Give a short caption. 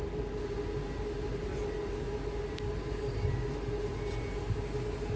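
Siemens Desiro RUS (ES2G Lastochka) electric train running, with a steady rumble of wheels on rail under an electrical whine.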